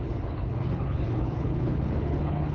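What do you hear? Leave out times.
Volvo B9R coach's rear-mounted six-cylinder diesel engine and road noise heard from inside the passenger cabin while under way.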